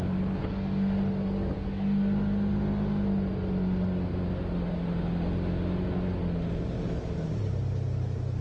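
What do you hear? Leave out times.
Polaris RZR side-by-side engine running under way.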